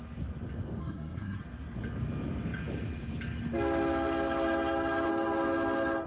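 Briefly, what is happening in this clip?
Union Pacific diesel freight locomotive sounding its multi-note air horn for a grade crossing.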